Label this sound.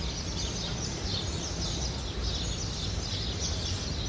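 birds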